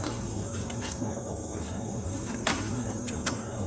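Steady high-pitched chorus of summer insects, with a few brief clicks and rustles scattered through it.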